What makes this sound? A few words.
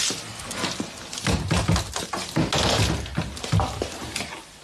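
thuds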